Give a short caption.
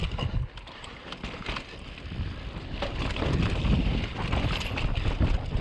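Downhill mountain bike descending over dirt and rock, with wind rumbling on the action-camera microphone and the tyres and bike rattling and knocking over the ground.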